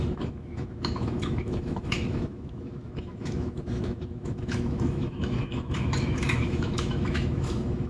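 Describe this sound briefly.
Close-miked chewing of spicy seafood instant noodles and rice cakes, with many small wet clicks and mouth sounds, over a faint steady hum.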